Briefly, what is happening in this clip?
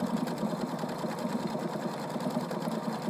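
Husqvarna Viking Designer Diamond Royale sewing machine running steadily, stitching an appliqué stitch with its side-motion foot, the needle going up and down in rapid, even strokes.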